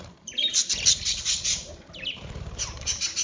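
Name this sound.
budgerigar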